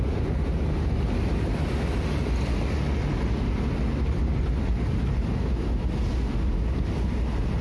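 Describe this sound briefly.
Steady low engine and road rumble of a moving vehicle, heard from inside its cabin.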